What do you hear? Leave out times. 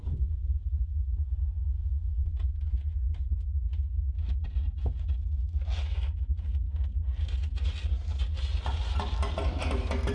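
A steady low droning rumble under scattered small knocks and creaks.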